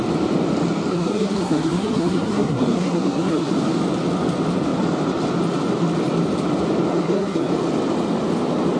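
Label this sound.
steam train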